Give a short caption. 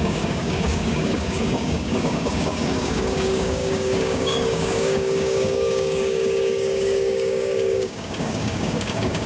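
Narrow-gauge steam train running, a steady loud rumble on the rails.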